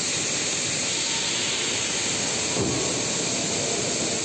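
Loud, steady rush of hissing air from industrial machinery, cutting in abruptly.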